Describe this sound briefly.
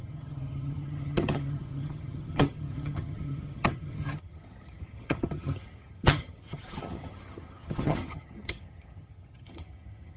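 Plastic body panels and trim of a Can-Am Renegade ATV being handled and snapped back into place.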